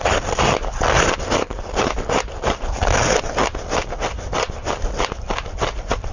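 Hard frozen purple ice being bitten and chewed: a rapid, irregular run of crackling crunches, busiest about half a second in and again about three seconds in.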